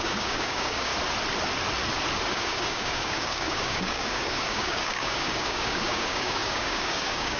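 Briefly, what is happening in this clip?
Steady rushing of a flowing stream.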